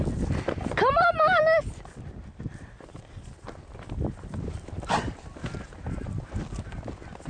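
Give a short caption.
Horses moving about on grass close by.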